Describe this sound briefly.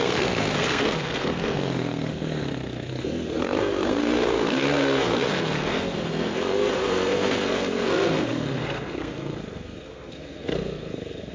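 Off-road motorcycle engine, heard from on the bike, revving up and dropping back again and again as it rides a rutted dirt trail.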